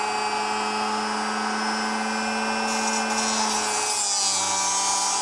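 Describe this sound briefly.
Electric arrow cut-off saw running with a steady motor whine.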